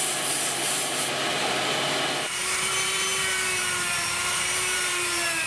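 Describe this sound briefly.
Belt grinder sanding a wooden knife handle, a steady grinding rasp.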